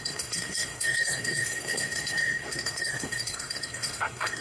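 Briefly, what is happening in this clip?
Beagles yelping and baying as they hunt through brush, with a steady high ringing and jingling running under them.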